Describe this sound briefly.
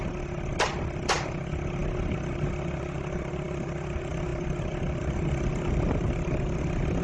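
Motorcycle engine running at a steady speed.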